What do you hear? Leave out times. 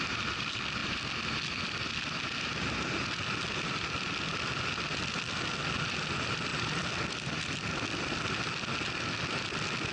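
Motorcycle ridden at highway speed, around 85 to 100 km/h: a steady rush of wind on the camera's microphone over the running engine, without a break.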